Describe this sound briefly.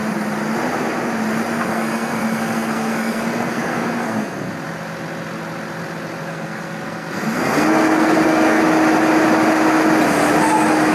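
Diesel engines of an excavator and a Kubota compact track loader running hydraulic screening and crusher buckets.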